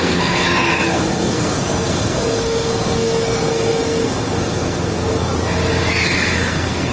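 JR Central 383 series electric express train rolling slowly along the platform as it brakes to a stop. Brief high squeals come about half a second in and again near the end, and a steady tone holds for a second or two in the middle.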